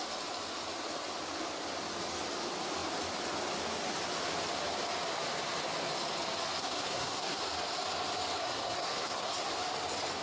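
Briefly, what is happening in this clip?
Motorised Lego trains (a Horizon Express and a green passenger train) running on plastic Lego track: a steady motor whine and wheel rattle that swells and fades as they pass.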